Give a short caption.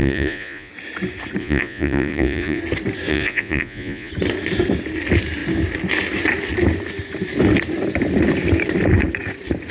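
Mountain bike rattling and knocking as it rolls over a rough dirt trail, picked up through a camera mounted on the bike: frequent irregular thumps and clatter over a low rumble, with a faint steady high tone underneath.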